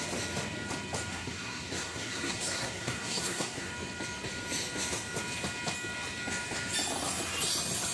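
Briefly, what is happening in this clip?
Union Pacific grain train passing close by, wheels clacking and rattling over the rails, while a locomotive horn sounds steadily on top.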